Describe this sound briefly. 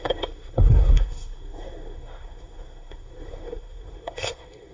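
Soft handling sounds of sandal ankle straps being fastened and adjusted: rustling and light clicks.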